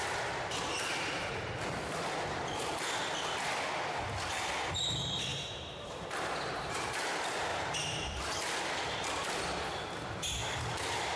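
A squash rally: the ball is struck by the rackets and thuds off the court walls again and again, with shoes squeaking briefly on the court floor now and then.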